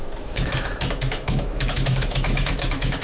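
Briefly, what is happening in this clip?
Fast touch-typing on a Speedlink Ferus membrane keyboard: a dense, steady patter of keystroke clicks.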